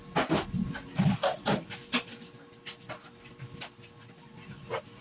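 A quick run of sharp knocks and clatters about half a second to two seconds in, then a few faint scattered clicks.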